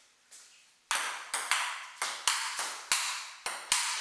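Table tennis rally: the ball clicks back and forth off paddles and the table, about three hits a second, starting about a second in.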